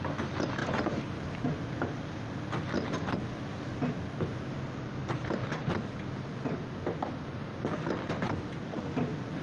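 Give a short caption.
Automatic soap wrapping and packing machine running: a steady motor hum with frequent clicks and knocks from the mechanism as wrapped bars are pushed along.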